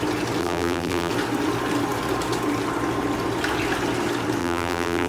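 Water pouring out of a plastic fish-shipping bag through a net into a plastic bucket, a steady splashing trickle.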